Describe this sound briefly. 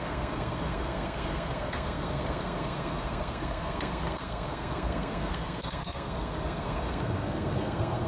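Socket wrench with an extension working loose a 10 mm ignition-coil bolt.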